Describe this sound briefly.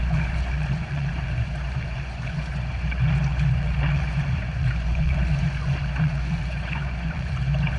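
Wake water churning behind a pontoon boat under way, with the steady drone of its 90-horsepower outboard underneath and wind rumbling on the microphone.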